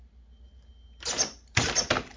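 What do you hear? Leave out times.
Redcat Sixty-Four RC lowrider hopping.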